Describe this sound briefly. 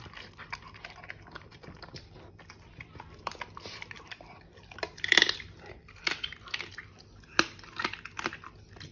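A small dog eating raw food from a stainless steel bowl: steady chewing, licking and crunching.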